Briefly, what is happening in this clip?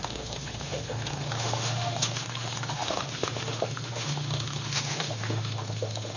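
Small granules poured from a plastic cup, trickling onto potting soil, with scattered light clicks and rustles.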